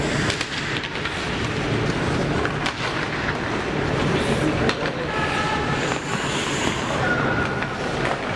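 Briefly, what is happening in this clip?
Ice hockey game heard from the stands: a steady scrape of skates on the ice with scattered sharp clacks of sticks and puck, and crowd voices in the background.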